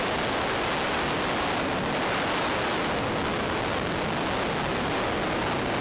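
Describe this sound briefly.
Steady rush of airflow over the on-board camera of a Wot 4 RC model plane in flight.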